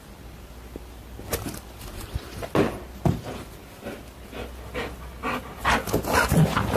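Pit-bull-type dog fetching a toy ball: a few sharp knocks, the loudest about two and a half seconds in, then quick panting and paw steps near the end as the dog comes back with the ball in its mouth.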